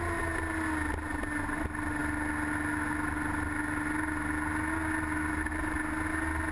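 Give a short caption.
Racing sidecar outfit's engine at race speed, heard onboard.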